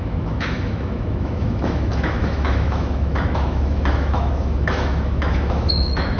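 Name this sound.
table tennis ball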